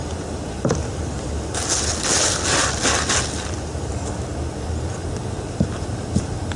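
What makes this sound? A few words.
plastic bag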